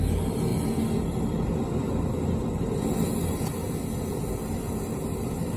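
Homemade jet engine built from scrap sheet-metal ducting lighting with a sudden whoomp, then running with a steady, low rushing flame noise that cuts off abruptly near the end.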